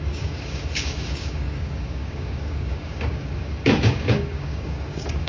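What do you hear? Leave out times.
Scattered small clicks and taps over a steady low hum.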